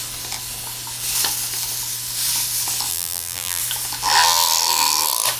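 Continuous spray bottle hissing out a fine mist of water onto braided hair for about a second near the end, with fainter misting before it.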